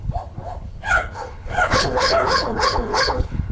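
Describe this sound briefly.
A dog barking and yipping at cats in quick, repeated runs.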